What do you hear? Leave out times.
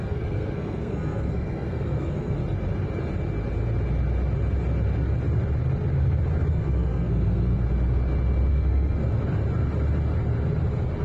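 Mercedes-Benz O405 bus under way, heard from inside near the front.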